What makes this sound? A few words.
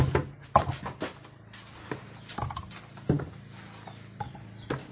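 knocks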